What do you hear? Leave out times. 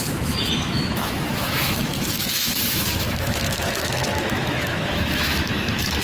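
A plastic bag being handled outdoors, with a few brief rustles of the plastic.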